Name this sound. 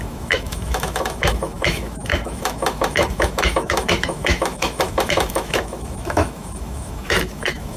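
burnishing tool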